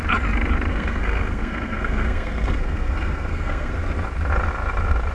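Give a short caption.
Luge cart rolling fast down a concrete track: a steady rumble of its wheels on the concrete and wind buffeting the microphone.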